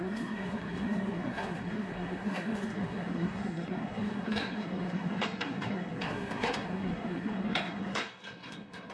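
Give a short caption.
Cast-iron lids of a wood cook stove being pried up with a lid lifter and set down on the stovetop: repeated metal clanks and scrapes over a steady low hum.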